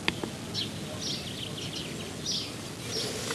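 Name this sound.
bird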